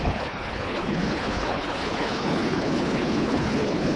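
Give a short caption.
Rushing whitewater of a river rapid churning around an inflatable raft, a steady loud roar of water, with wind buffeting the microphone.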